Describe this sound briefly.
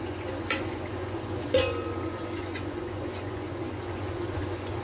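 Steel tongs clinking a few times against a steel pot while fried mathri are dipped in sugar syrup.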